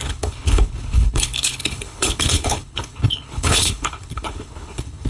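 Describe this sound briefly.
A craft knife blade scraping and prying at the edge of dried ready-mix filler and the wooden matchstick frame around it: irregular clicks, scratches and small snaps, in clusters with short pauses.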